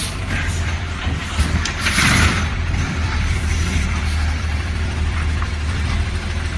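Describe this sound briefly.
Garbage truck engine running steadily at a low drone, with a few sharp bangs.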